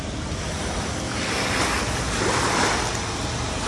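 Small waves washing onto a sandy shore, with wind rumbling on the microphone: a steady rushing noise that swells briefly past the middle.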